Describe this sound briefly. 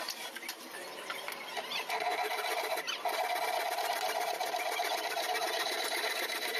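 Small handheld power tool running with a steady whine as it works along the edge of a laminated MDF cabinet panel.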